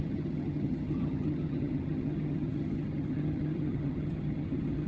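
Jet airliner cabin noise in flight, heard from a seat by the window: a steady low rumble that does not change.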